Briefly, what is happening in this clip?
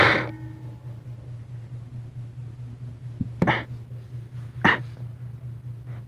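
A person's short, sharp breaths, four of them.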